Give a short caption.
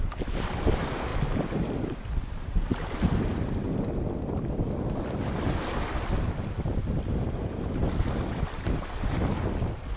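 Wind buffeting the microphone over choppy open water.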